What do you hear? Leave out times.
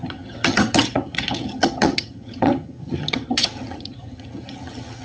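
Mahjong tiles clacking on a table: irregular sharp clicks as tiles are laid down and handled, over a steady low hum.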